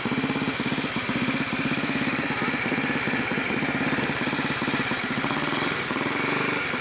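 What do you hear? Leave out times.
Junak motorcycle's single-cylinder four-stroke engine idling steadily.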